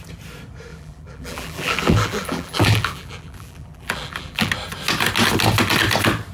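Wall toggle light switches flicked over and over, a fast run of sharp clicks from about halfway on, with two louder knocks before it and a heavier knock near the end.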